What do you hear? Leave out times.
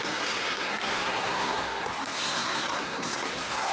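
Ice skate blades scraping and carving across rink ice, with scattered sharp taps of a hockey stick on the puck and ice during puck handling.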